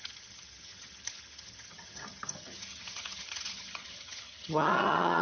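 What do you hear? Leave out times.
Red onions and garlic sizzling in hot oil in a nonstick wok, a soft steady crackle.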